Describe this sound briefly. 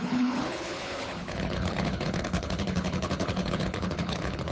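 Top Fuel nitro-burning drag motorcycle engine running.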